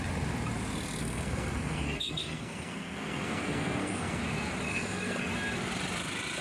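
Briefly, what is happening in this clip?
Busy city street traffic: a steady wash of engine and tyre noise from cars and auto-rickshaws, with brief horn toots.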